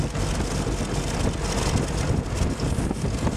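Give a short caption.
Engine of an open 1944–45 military vehicle running steadily on the road, with wind rushing on the microphone.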